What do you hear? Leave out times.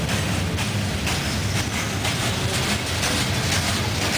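Freight cars rolling past at close range: a steady rumble of steel wheels on rail.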